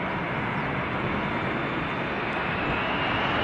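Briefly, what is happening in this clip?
Airbus A380's four turbofan engines on low final approach, passing overhead.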